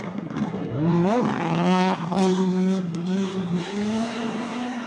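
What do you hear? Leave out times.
Subaru Impreza WRX STI Spec C's turbocharged EJ20 flat-four, fitted with equal-length headers, accelerating hard through the gears.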